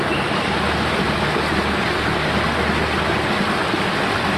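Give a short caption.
Spring water spilling from a cave mouth down a small rocky cascade into a pool: a steady rush of falling water.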